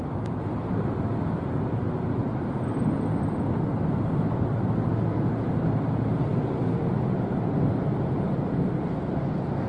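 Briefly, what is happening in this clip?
Steady low rumble of distant engines across open water, even and unbroken with no distinct events.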